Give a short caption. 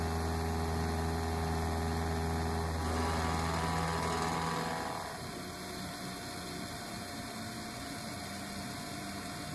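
Carbide-insert milling cutter (APKT-type inserts) on a Bridgeport-type knee mill, cutting a flat into a 4140 prehardened steel shaft at 50 thou per pass. It makes a steady machining hum with several held tones.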